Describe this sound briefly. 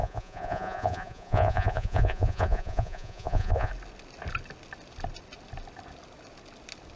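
Underwater sound of a band-powered speargun firing.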